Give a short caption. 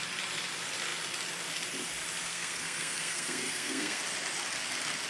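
Kato N scale GE ES44AC model locomotive pulling coal hoppers around the track: a steady, hiss-like rattle of the small wheels on the rails with a faint motor hum.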